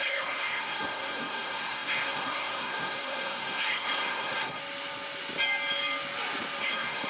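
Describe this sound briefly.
Steam locomotive No. 25 hissing steam loudly and steadily, with one constant tone underneath.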